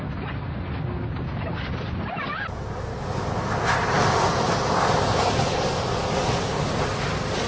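Tornado winds rushing and buffeting the microphone, a dense noise that changes at a cut about two and a half seconds in and grows louder after it.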